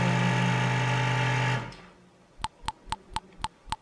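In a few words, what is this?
espresso machine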